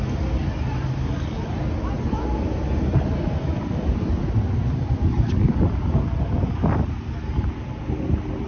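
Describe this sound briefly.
Wind buffeting the phone's microphone in gusts, over a steady low hum and city traffic.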